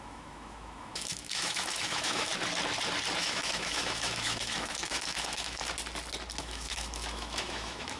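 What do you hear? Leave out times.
A few sharp clicks and knocks from handling the pre-workout powder tub and bottle.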